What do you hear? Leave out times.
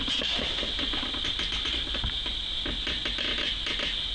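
Small paintbrush dabbing and tapping on watercolor paper while painting tree shapes: a run of irregular light taps and scratchy strokes, over a steady high hiss.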